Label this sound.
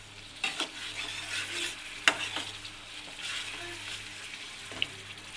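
frying food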